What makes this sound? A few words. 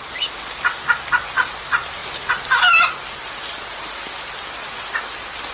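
chicken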